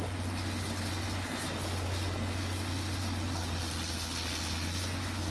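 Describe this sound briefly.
Bruno Monster forest wood chipper running under load as tree trunks are fed in: a steady low hum with a dense, noisy rush of machinery and chipping over it.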